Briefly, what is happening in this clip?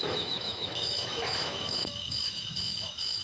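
Insect chirping, cricket-like: a steady run of rapid, high chirps.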